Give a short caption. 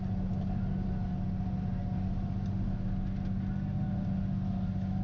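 Tractor engine running steadily under load while the pull-type forage harvester it drives chops standing corn: a loud, even drone with a strong constant low hum.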